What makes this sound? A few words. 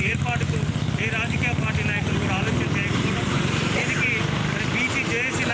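vehicle engine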